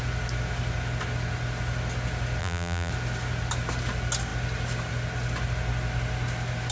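A steady low hum, like an appliance or electrical hum in a kitchen, with a few faint light clicks about three and a half seconds in and again near the end.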